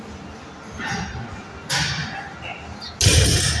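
Short, forceful breaths of effort during a failed 165 lb deadlift, then the loaded barbell with rubber bumper plates dropped onto the rubber gym floor with a heavy thud about three seconds in.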